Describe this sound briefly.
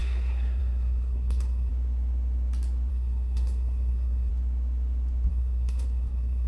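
About six single, sharp computer mouse clicks, spaced irregularly, over a steady low electrical hum.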